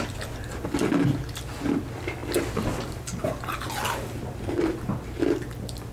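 Chewing and biting into hard taco shells close to the microphone: irregular crisp crunches mixed with soft mouth sounds.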